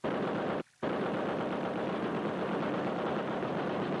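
A .50-calibre M2 Browning heavy machine gun firing long sustained bursts. There is a brief pause about a second in, then continuous fire.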